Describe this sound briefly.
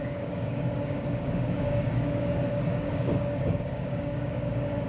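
Former JR Nanao Line electric multiple unit running, heard from the driver's cab: a steady rumble with a constant hum and scattered clicks of the wheels over rail joints.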